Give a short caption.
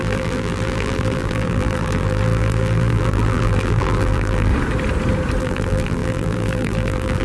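Eurasian tree sparrows pecking seed off a feeding tray: a steady patter of many small, quick clicks.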